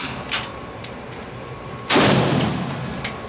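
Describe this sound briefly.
Century Arms Micro Draco AK pistol in 7.62x39 firing single shots at a slow, deliberate pace.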